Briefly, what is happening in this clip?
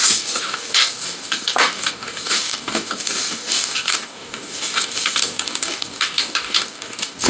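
Tissue paper crinkling and a plastic water bottle tapping as a cat paws at them.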